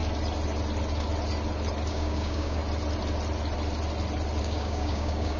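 Steady low mechanical hum, like a motor running, with an even level throughout.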